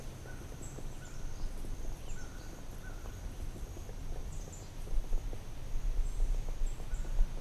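Forest ambience: small birds giving short, high chirps again and again over a low rumble that grows louder about four and a half seconds in.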